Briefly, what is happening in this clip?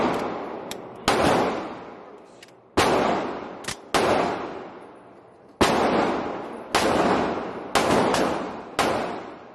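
Pistol-caliber AR-15 carbine firing semi-automatic shots, each with a sharp report that rings out and dies away in the indoor range.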